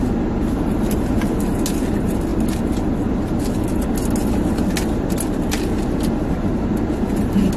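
Steady low hum inside a car cabin with the engine running, with scattered small clicks.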